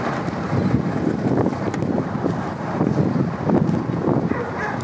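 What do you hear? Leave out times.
Wind buffeting the microphone outdoors.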